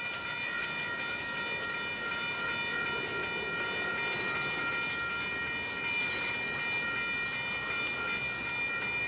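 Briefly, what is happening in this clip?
Loaded freight cars of a long mixed train rolling slowly past on a curve: steady wheel-and-rail rumble and clatter.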